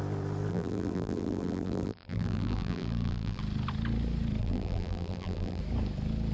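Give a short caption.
Hummingbird wings humming as it hovers.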